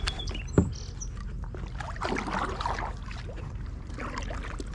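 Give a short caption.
Kayak paddle strokes dipping and swishing through calm water, one after another at an uneven pace.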